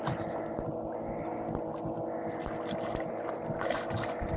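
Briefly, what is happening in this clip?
A boat motor runs steadily under several sharp knocks and splashes from a hooked golden dorado thrashing at the surface beside the boat.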